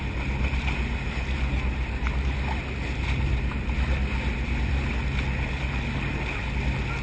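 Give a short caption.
Steady rush of water and wind at the bow of a boat under way, over a low, even hum.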